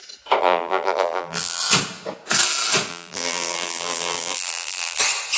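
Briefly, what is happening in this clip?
A mallet tapping a sheet-metal strip held in a vise, several evenly spaced blows.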